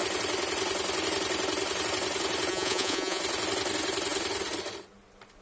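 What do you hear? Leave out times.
Usha Janome Stitch Magic electric sewing machine, run from its foot control, sewing a decorative embroidery stitch with a lengthened stitch, needle strokes in a steady rapid rhythm.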